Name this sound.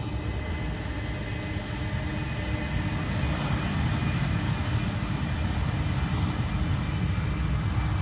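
jet aircraft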